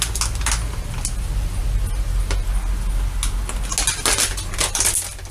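A small spice sachet crinkling and rustling in the hand as ground cinnamon is shaken out of it into a stainless steel mixing bowl, in a few short spells, over a low steady hum.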